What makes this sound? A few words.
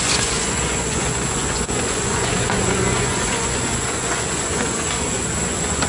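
bees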